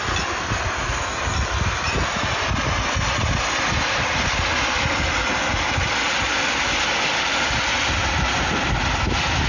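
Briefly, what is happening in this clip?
CNC plasma cutting table's torch cutting steel plate.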